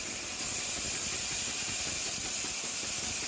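Diesel-driven vertical band saw running steadily, its blade cutting through a log, with a constant high hiss over a low engine rumble.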